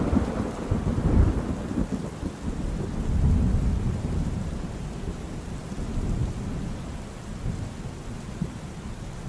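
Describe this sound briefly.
Steady heavy rain falling.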